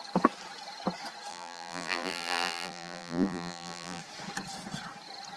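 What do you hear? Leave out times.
Outdoor wildlife sound with no voice: scattered small clicks and rustles over a faint steady hum.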